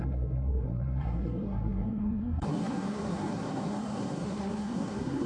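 Turbocharged Honda Civic drift car's engine revving hard on track, cutting in suddenly about two and a half seconds in, its pitch climbing and then falling. Before it, steady low tones.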